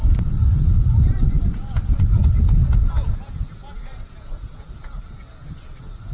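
Low, gusty rumble of wind buffeting the microphone through the first half, over faint distant shouts from players on the field.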